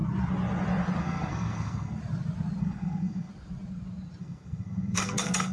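An engine running steadily, with a brief swell of noise early on, and three quick sharp clicks about five seconds in.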